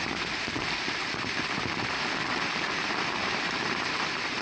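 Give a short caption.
Heavy rain falling steadily: a loud, dense patter of drops hitting surfaces.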